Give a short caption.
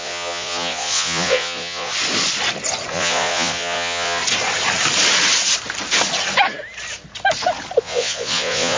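Garden hose water splashing into a plastic kiddie pool while a black Labrador snaps and paddles at the stream.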